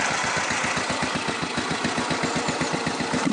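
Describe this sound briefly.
Suzuki DR Big's big single-cylinder engine, tuned with an HRT airbox, flat-slide carburettors and a twin-pipe exhaust, idling steadily with an even, quick thud of firing pulses.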